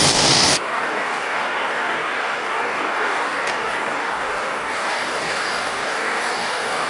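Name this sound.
car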